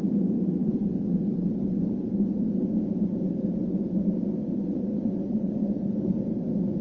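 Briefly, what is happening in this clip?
Steady low drone with a gong-like ring, a sustained soundtrack drone laid under the footage.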